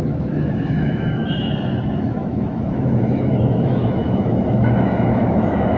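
New York City subway train approaching through the tunnel: a steady low rumble that grows slowly louder.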